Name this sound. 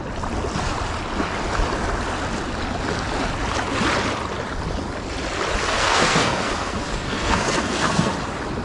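waves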